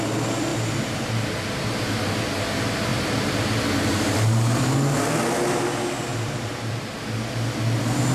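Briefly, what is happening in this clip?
Supercharged 5.0-litre V8 of a 1993 Mustang Cobra with a Vortech S-trim blower, running on a chassis dyno.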